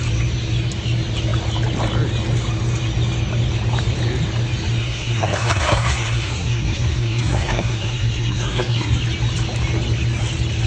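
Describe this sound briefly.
Pond-side wildlife ambience: many small animal calls going on all the time over a steady low hum.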